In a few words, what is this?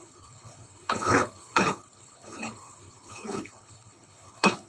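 spatula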